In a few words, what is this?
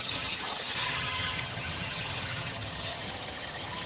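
frying food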